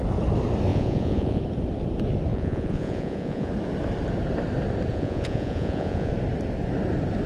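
Steady rush of wind on the microphone mixed with the wash of sea waves, with a few faint ticks.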